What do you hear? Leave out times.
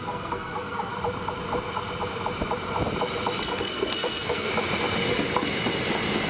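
Stadler GTW diesel multiple unit passing through at speed.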